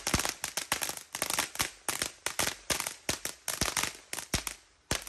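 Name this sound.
fireworks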